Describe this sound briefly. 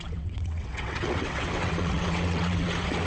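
A child swimming freestyle, his kicking feet and arm strokes splashing the water.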